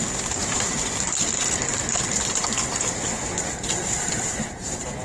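Steady rumble and hiss of an E657 series limited express electric train running at speed, heard from inside the passenger cabin.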